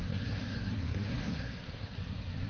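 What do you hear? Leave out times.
Yamaha Ténéré 700's parallel-twin engine running at low revs, rising and falling briefly as the motorcycle is eased slowly forward. A couple of short knocks are heard along the way.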